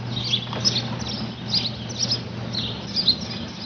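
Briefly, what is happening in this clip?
Airbus A400M's four turboprops droning overhead: a steady low propeller hum that slowly drops in pitch as the aircraft passes, with small birds chirping throughout.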